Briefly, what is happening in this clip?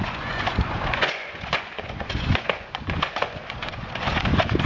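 An irregular run of many sharp clacks and knocks, hard objects striking one another.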